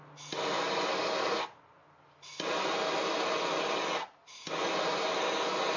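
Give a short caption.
Small gas torch burning with a steady loud hiss while it heats shrink tubing on a wire.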